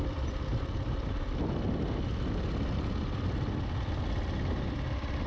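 Motorcycle running steadily as it rides along a gravel road.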